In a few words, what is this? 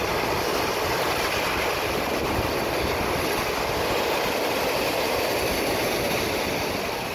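ocean surf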